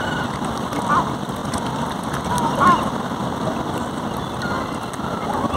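Waterfowl calling: a few short calls over a faint steady outdoor hiss, the loudest about two and a half seconds in.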